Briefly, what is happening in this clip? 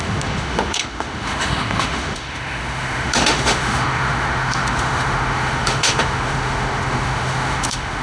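Wood campfire burning, with sharp, irregular crackles and pops over a soft hiss.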